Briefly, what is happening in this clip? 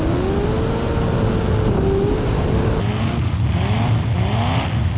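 Several demolition derby cars' engines revving hard at once, their pitches rising and falling over one another, with scattered bangs from hits. The mix of engines changes abruptly a few times.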